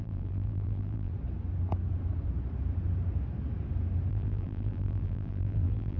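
Steady low rumble of city road traffic, with one short click about two seconds in.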